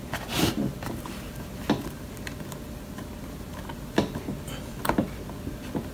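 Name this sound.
screwdriver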